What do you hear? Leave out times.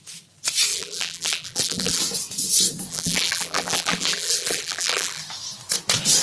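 A strip of paper being folded in half and creased flat by hand against a wooden tabletop: irregular rustles, soft taps and scrapes.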